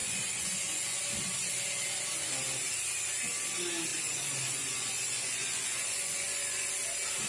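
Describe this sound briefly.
Steady machinery noise of a metal fabrication shop: a constant high hiss with a faint mechanical hum, no distinct strikes or cuts.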